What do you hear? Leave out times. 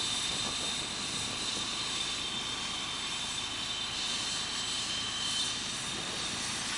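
Eurocopter EC135 air ambulance helicopter running on the ground with its rotor turning, a steady high turbine whine over the rotor noise.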